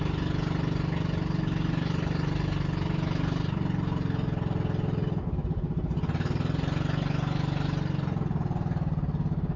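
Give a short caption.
Motorized outrigger fishing boat's engine running steadily and loudly under way, with the hiss of water and spray along the hull.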